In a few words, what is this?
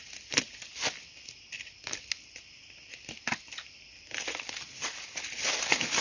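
leaf litter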